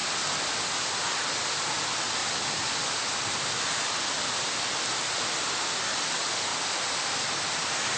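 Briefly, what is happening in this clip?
Steady rainfall, an even continuous hiss of drops.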